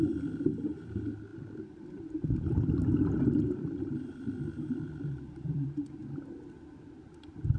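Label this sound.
scuba bubbles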